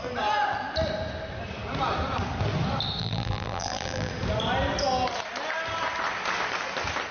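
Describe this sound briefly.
Players shouting and calling to each other during a basketball game, with short high sneaker squeaks on the hardwood court and the ball bouncing. The sound echoes in a large gym.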